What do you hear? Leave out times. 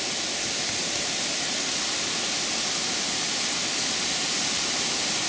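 Wind rustling through the leaves of a birch canopy.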